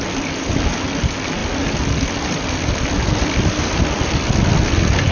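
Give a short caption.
Riding noise from an HP Velotechnik Scorpion recumbent trike on a rough lane: steady tyre rumble and wind buffeting the camera microphone.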